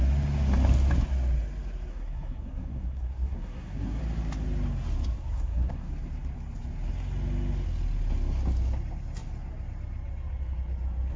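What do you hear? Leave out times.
Lada Niva engine running under load, revving up and down as the car crawls out of a creek and up a snowy bank.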